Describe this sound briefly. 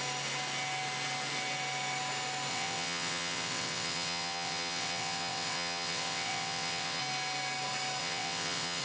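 Deckel Maho DMC 635V CNC machining centre milling metal under flood coolant: the high-speed spindle and cutter run steadily while coolant sprays inside the enclosure.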